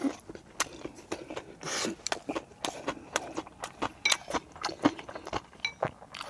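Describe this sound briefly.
A person eating close to the microphone: irregular chewing and crunching mouth sounds with many small wet clicks.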